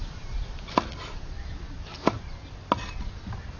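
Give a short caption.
A cleaver chopping through cucumber onto a thick wooden chopping board.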